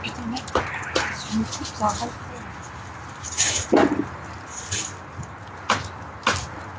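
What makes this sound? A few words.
knife chopping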